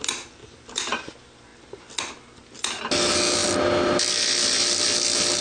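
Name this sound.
nippers, sander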